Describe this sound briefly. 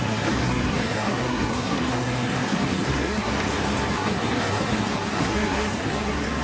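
Freshly rebuilt 12A two-rotor rotary engine of a 1984 Mazda RX-7 running at a steady fast idle, around 2,000 rpm, on partial choke as it warms up, heard from inside the cabin.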